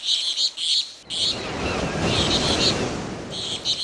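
Small birds chirping in quick bursts, with a low rumble that swells about a second in and fades near the end.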